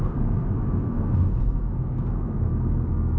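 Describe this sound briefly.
Steady low rumble of road and engine noise inside the cabin of a Volkswagen Golf with the 1.5 TSI four-cylinder petrol engine, cruising at low speed.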